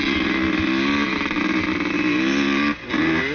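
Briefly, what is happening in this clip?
Yamaha Blaster's 200cc two-stroke single-cylinder engine revving hard under full throttle, its pitch climbing and dropping as it runs up through the gears, with wind rushing across the helmet-mounted microphone.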